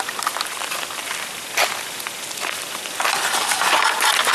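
Footsteps crunching on a gravel road: faint and sparse at first, then louder and closer together from about three seconds in.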